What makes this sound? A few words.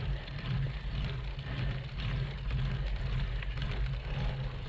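wind noise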